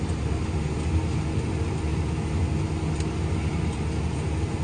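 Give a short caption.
Combine harvester cutting corn, heard from inside the cab: a loud, steady machine drone with a held hum.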